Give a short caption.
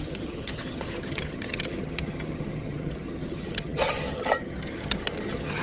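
Gas canister camping stove burning with a steady low rushing noise, with light clinks and scrapes of the frying pan and utensils as sausages are lifted out and the pan is taken off the burner.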